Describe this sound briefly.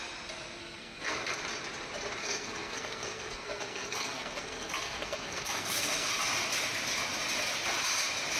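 Automatic twist-off vacuum capping line for glass jars running.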